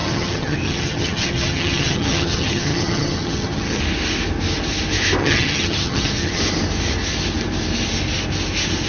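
A cloth rubbing over the wooden handle and stainless steel of a bowie knife, quietly wiping and polishing it in quick, repeated strokes.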